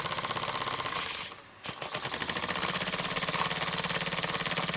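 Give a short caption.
1929 Meccano steam engine's single-acting oscillating cylinder running fast with a rapid, even beat.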